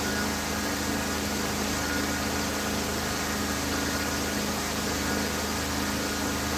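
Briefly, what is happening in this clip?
Steady drone of a running engine-driven carpet-cleaning machine, a low hum with a thin constant whine on top.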